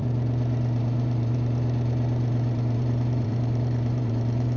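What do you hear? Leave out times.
ACME Engineering & Manufacturing Corp. ceiling exhaust fan running with a steady low hum over the rush of air.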